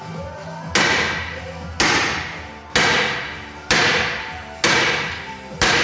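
Hammer blows on steel: six hard strikes about a second apart, each ringing out and fading. They are knocking the lower ball joint free of a Corsa's front suspension arm.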